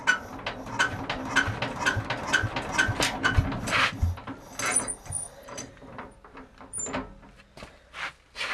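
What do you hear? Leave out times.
Changfa S195M single-cylinder diesel being hand-cranked from cold.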